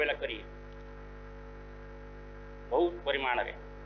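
Steady electrical mains hum, a low buzz with several even tones, running under a man's speech through podium microphones; he speaks right at the start and again about three seconds in, with only the hum between.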